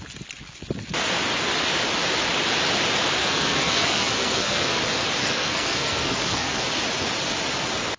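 Steady loud rushing of surf and wind at a sea cliff where lava pours into the ocean. It starts abruptly about half a second in, after a few scattered clicks, and cuts off sharply just before the end.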